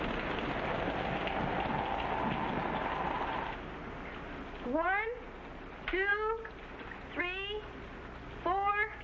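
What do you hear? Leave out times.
Heavy rain pouring down.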